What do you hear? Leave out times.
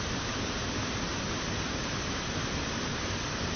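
Small mountain-stream waterfall cascading into a rock pool: a steady, unbroken rush of falling water.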